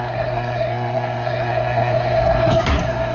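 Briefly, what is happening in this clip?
Small metal lathe running steadily with a constant whine and low hum while a jobber-length twist drill in the tailstock chuck bores into the spinning shaft.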